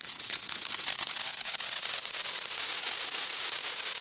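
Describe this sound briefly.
Ground fireworks fountain hissing steadily as it sprays sparks.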